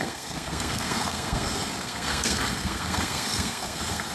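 Plastic sheeting rustling and dry reeds crackling as a reed-and-plastic roof layer is torn up by hand. Two sharp cracks, one about halfway through and a louder one near the end.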